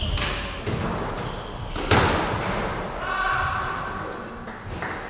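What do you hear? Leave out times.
A squash ball knocking in a squash court, each knock sharp and echoing in the hall.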